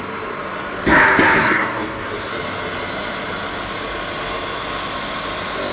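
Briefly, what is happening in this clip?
Electric sesame grinding mill running steadily while it grinds sesame seeds into paste: a continuous motor hum with grinding noise.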